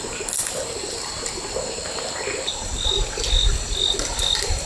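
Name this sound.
insect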